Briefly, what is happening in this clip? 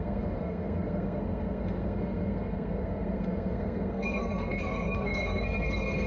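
BN 3613 diesel switcher locomotive running and pulling cars close by, its engine swelling as it passes.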